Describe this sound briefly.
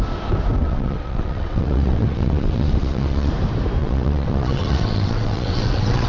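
Boeing 747 airliner's jet engines heard as it lands.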